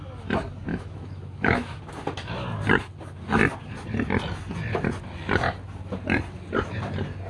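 Pigs grunting while they feed, a dense run of short, irregular grunts.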